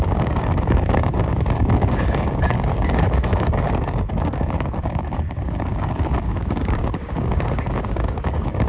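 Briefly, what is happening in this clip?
Steady rush of wind buffeting a phone microphone over the road noise of a moving vehicle, heavy in the low end.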